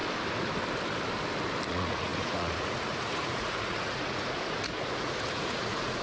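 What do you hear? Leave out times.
A mountain creek's water rushing steadily.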